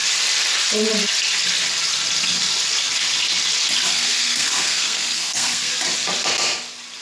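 Food sizzling in hot oil in a large steel wok, stirred with a metal spatula that scrapes and clatters against the pan, loudest about six seconds in. The sizzle drops away sharply for about a second near the end.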